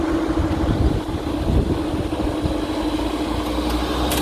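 Level crossing barrier mechanism running with a steady hum as the barrier booms lift back up, fading out near the end as the barriers reach the top.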